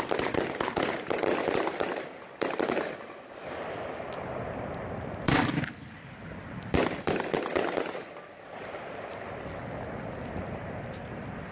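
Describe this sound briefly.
A Red Apple Fireworks multi-shot cake firing.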